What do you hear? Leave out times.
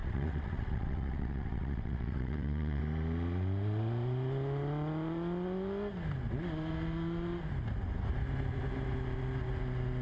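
Suzuki Bandit 250's inline-four engine heard from an onboard camera while riding.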